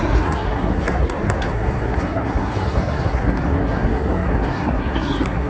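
Small birds giving a few short, high chirping calls, over a steady low background rumble, with light footstep clicks on the trail now and then.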